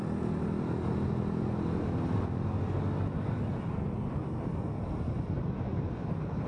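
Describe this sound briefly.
Kymco SZ150 scooter's engine running on the move in traffic, with wind on the microphone.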